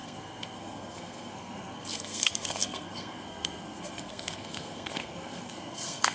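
Sucking on a straw pushed into a tub of vanilla ice cream: the straw is clogged with the ice cream, giving only a few short crackling slurps about two seconds in and again near the end, over steady background noise.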